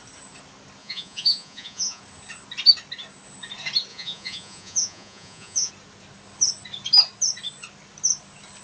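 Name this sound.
munia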